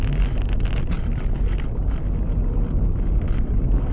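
A car driving on the road, heard from inside the cabin: a loud, steady rumble of engine and road noise, with wind buffeting the microphone.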